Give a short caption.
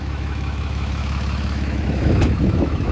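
Dodge Ram 2500's 6.7-litre Cummins inline-six turbodiesel idling steadily with a low, even hum.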